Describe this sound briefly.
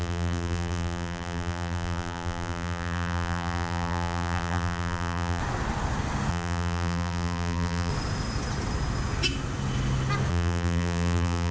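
Yamaha NMAX 155's single-cylinder scooter engine running under way in city traffic.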